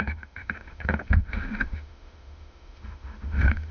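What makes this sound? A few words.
wind noise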